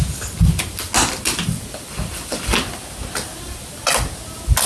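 Thick slime being kneaded and pressed by hand, giving irregular sharp sticky clicks and a few soft low thumps.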